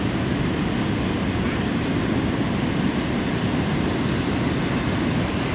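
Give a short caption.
Ocean surf on a sandy beach: a steady, unbroken wash of breaking waves, heaviest in the low rumble.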